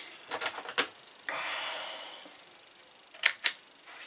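A stiff decal sheet rustling and crackling as it is handled, with a short hiss partway through that fades out, then two sharp clicks near the end from a small pair of scissors.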